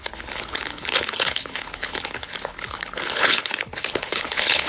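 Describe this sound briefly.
Gift wrapping paper crinkling and crumpling as a wrapped present is handled and unwrapped by hand, in a run of irregular rustles and crackles.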